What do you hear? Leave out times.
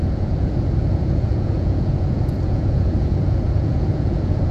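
Steady low road and engine rumble of a Ram 1500 Classic Warlock pickup cruising at highway speed, heard from inside the cab.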